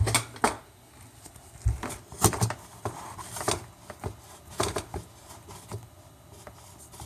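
Irregular clicks, taps and knocks from the recording device being handled close to its own microphone, with a loud knock at the very start.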